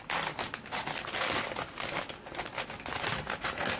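A small crinkly package being handled and opened by hand: an irregular run of crackles and rustles.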